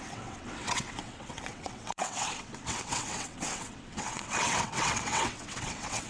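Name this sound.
plastic bag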